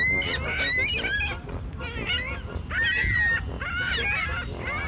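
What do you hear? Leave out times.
A flock of birds calling over one another: many short, overlapping honks and squawks that rise and fall in pitch.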